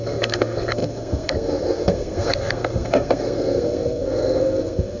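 A string of about ten sharp clicks and pops, irregularly spaced, the loudest a little past three seconds in, over a steady low rumble.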